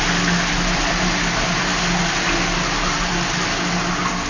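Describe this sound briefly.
Public toilet flushing.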